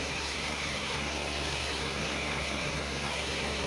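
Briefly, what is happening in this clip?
Diesel tractor engines of an Eicher 557 and a Swaraj 855 running steadily while hitched back to back in a tractor tug-of-war.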